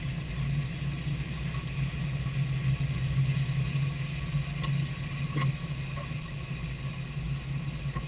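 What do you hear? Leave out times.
Jeep Wrangler JK driving slowly, a steady low drone of engine and tyres under the rear axle.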